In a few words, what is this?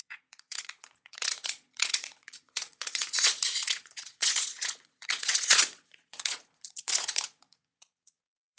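foil wrapper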